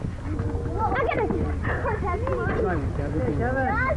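Background voices of players and spectators chattering and calling out, quieter than the play-by-play commentary.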